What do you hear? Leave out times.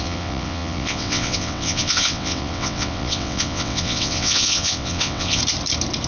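A small cardboard toy box being handled and opened by hand: scattered taps and clicks.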